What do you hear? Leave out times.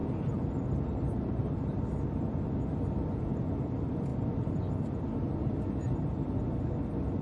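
Airliner cabin noise in flight: a steady, even rumble of engines and rushing air heard from inside the cabin, with a faint steady hum riding on it.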